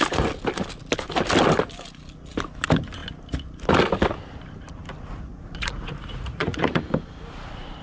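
Irregular rustling, clicks and light knocks of a fish being unhooked in a plastic kayak, with the lure's hooks jangling.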